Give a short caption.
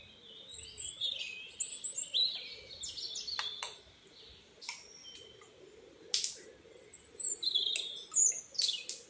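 Many wild birds chirping and calling over one another, in bursts of quick high chirps and sweeping calls that swell and fade, with a few sharp clicks in between.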